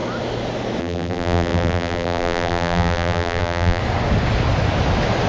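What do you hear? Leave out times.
Sea waves washing onto a sandy beach in a steady surf wash.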